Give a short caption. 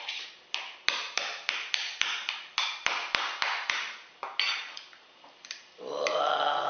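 A metal spoon tapping hard on a cooked crab's shell to crack it.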